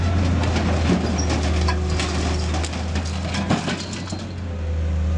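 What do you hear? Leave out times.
Material-handling excavator's engine running steadily while its lifting magnet pulls scrap metal out of a pickup bed.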